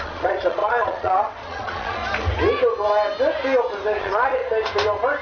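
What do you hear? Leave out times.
Several voices chattering close to the microphone, the talk of people on a football sideline with no clear words, over a steady low hum.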